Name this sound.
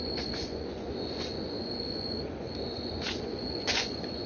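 insects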